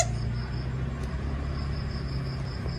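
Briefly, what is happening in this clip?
A green rubber squeaky ball squeaking in short high-pitched squeaks as a Shiba Inu mouths it and a hand squeezes it.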